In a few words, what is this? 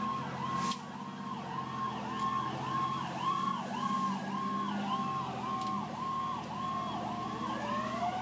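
fire engine siren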